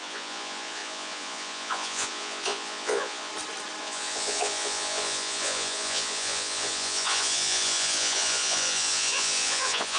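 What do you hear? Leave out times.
Steel bar clamps knocking and clacking against wooden slabs as they are set and tightened, a few separate knocks.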